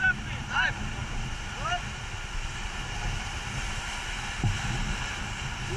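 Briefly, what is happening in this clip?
Whitewater rapids rushing and splashing against an inflatable raft, with wind buffeting the microphone.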